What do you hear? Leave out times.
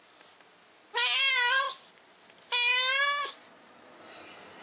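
Domestic cat meowing.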